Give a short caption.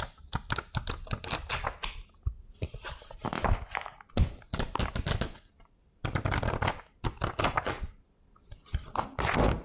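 Pages of a lined paper writing notebook flipped through quickly by hand: rapid runs of crisp paper flicks and flutters, coming in bursts with short pauses between them.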